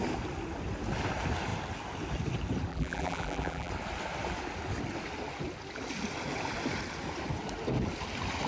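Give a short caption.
Sea waves washing in at high tide on a large spring tide.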